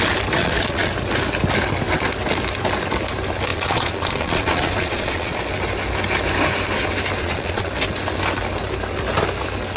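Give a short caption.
Creamy alfredo sauce with chicken simmering in a skillet.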